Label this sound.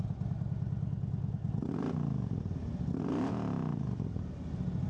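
motorcycle engine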